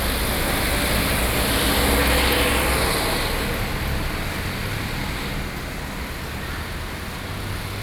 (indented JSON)
{
  "title": "Puxin - traffic noise",
  "date": "2013-08-14 11:44:00",
  "description": "Front of the station's traffic noise, Sony PCM D50+ Soundman OKM II",
  "latitude": "24.92",
  "longitude": "121.18",
  "timezone": "Asia/Taipei"
}